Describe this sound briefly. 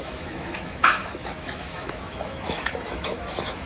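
A person slurping noodles.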